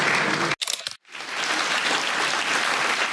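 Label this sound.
applause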